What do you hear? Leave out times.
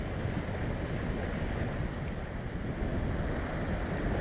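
Sea swell washing and breaking against the rocks directly below, a continuous rushing surf that swells and eases, with wind buffeting the microphone.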